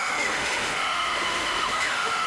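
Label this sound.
motorcycle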